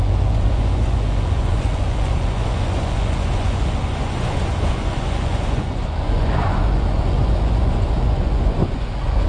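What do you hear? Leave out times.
MAN TGX 470 truck's six-cylinder diesel engine running while driving, heard from inside the cab as a steady low drone with road noise.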